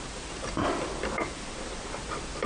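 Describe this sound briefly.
A handful of light, irregular metallic clicks and clinks as steel gears and a selector fork are worked off the mainshaft of a Triumph T120R four-speed gearbox.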